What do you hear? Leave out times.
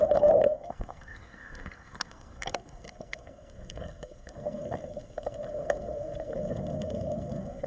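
Muffled underwater water noise heard through an action camera's waterproof housing: gurgling and swishing under a steady hum. A few sharp knocks stand out.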